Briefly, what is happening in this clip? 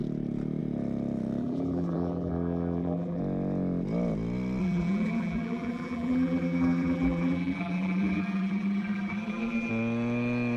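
Go-Ped scooter's small engine running on the move.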